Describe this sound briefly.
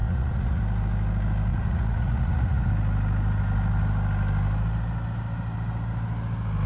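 John Deere 450B crawler bulldozer's engine running steadily while working.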